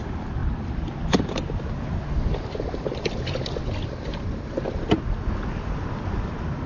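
Steady wind rumbling on the microphone, with a few sharp clicks from fishing tackle being handled as a hook is rebaited, the clearest about one and a half seconds in and again near the end.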